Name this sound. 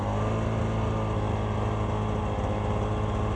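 snowmobile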